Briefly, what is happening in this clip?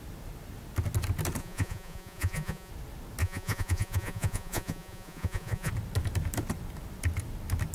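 Typing on a computer keyboard: a long run of irregular keystrokes in bursts with short pauses between words.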